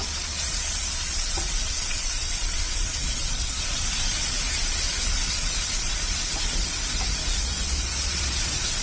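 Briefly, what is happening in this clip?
Marinated snapper pieces sizzling as they shallow-fry in hot oil.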